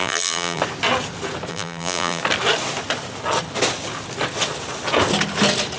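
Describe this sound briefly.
Irregular metallic clanks and knocks from someone climbing a steel lattice antenna tower.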